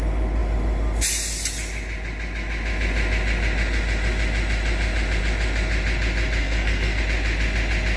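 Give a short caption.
Caltrain diesel train pulling into the station with its bell ringing steadily over the rumble of the approach.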